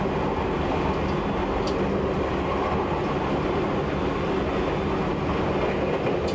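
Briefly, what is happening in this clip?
JR West 223 series 2000 subseries electric train running at a fairly steady speed, heard from aboard. The hum of its traction motors and Mitsubishi IGBT VVVF inverter gives a steady whine over the wheel and track noise, with scattered sharp clicks from the rails.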